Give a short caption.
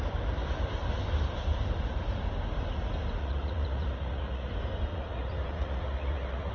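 Rumble of the rear cars of a long mixed freight train rolling away on the rails, a steady low rumble that slowly fades.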